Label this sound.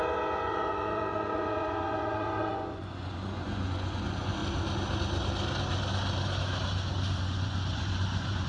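freight train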